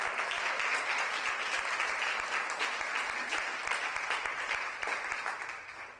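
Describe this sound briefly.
Audience applauding.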